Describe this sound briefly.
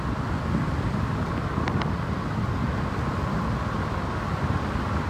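Car driving along a road: loud rushing wind and road noise.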